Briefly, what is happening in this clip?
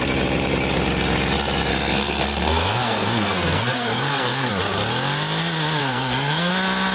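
Makita MEA3600L two-stroke chainsaw engine catching and idling.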